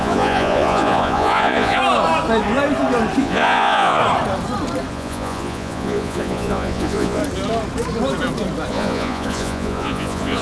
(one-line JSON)
{"title": "Reading, Reading, Reading, UK - Reading People's March for Climate", "date": "2015-11-28 12:20:00", "description": "The chants and conversations of a march through Reading's town centre passes Starbucks on Kings Street. 'Reading People's March for Climate' has been organised to \"encourage leaders at the Paris summit COP21 to reach courageous and binding decisions on Climate Change\". Recorded on the built-in microphones on a Tascam DR-05.", "latitude": "51.46", "longitude": "-0.97", "altitude": "45", "timezone": "Europe/London"}